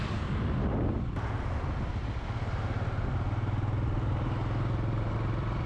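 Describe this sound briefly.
Motorcycle engine running steadily while riding along the road.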